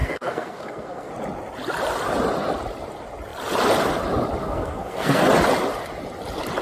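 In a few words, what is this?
waves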